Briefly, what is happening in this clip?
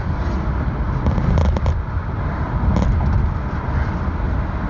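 Road noise of a car driving at highway speed, heard inside the cabin: a steady low tyre and engine rumble, broken by scattered short knocks.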